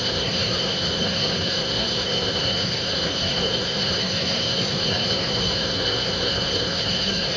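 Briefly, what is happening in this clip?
Hoover front-loading washing machine on a delicate cycle, its motor running the drum with a steady high-pitched whine over a low hum.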